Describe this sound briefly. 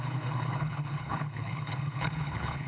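Formula Basic single-seater race car engine heard onboard at racing speed.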